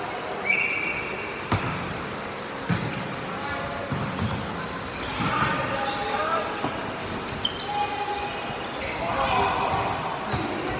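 Volleyball rally in an echoing gym hall: the ball is struck with a few sharp smacks, the clearest about one and a half and two and a half seconds in, along with short high squeaks and players' voices calling.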